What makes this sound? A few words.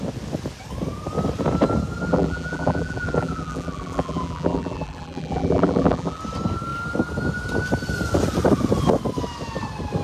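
siren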